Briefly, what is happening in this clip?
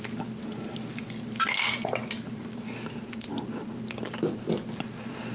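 A brief sip through a straw from a glass of iced drink.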